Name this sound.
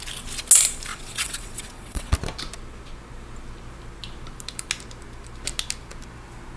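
slime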